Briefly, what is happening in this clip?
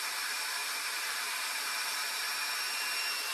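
Handheld hair dryer running steadily, a rush of air with a thin high whine over it. The sound shifts slightly in level and tone as the dryer is moved about the head.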